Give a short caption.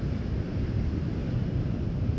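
Steady rumble of sea surf breaking on a rocky shore, mixed with wind buffeting the microphone.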